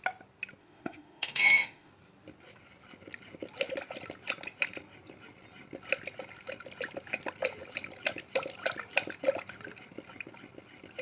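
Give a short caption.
Wooden pestle pounding in a tall wooden mortar: rapid runs of knocks in two long bouts with short pauses between them.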